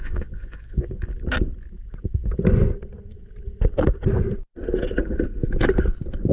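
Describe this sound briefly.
Water sloshing and gurgling close to the microphone, broken by several sharp knocks, with two sudden brief dropouts.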